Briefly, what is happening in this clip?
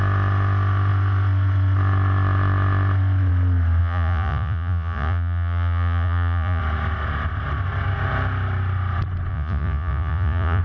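Air-cooled Volkswagen flat-four of a Formula Vee race car, heard from onboard, running at full throttle.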